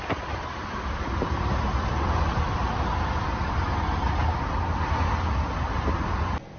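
Car cabin road noise: a steady low rumble of the moving car, growing louder about a second in, with a few faint knocks early on. It drops off suddenly near the end.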